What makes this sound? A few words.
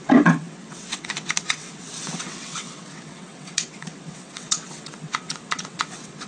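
airsoft rifle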